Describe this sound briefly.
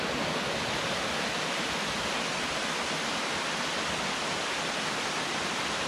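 Water rushing steadily over a small cascade of rocks in a jungle stream.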